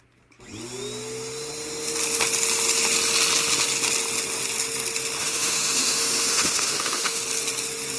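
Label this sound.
vacuum cleaner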